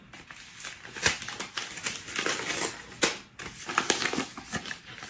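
Paper gift wrapping rustling and crinkling as a package is unwrapped by hand, with a couple of sharper crackles.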